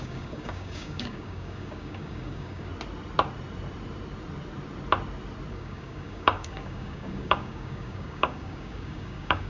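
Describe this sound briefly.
Kitchen knife cutting a block of Comté cheese into cubes, its blade knocking on a wooden cutting board.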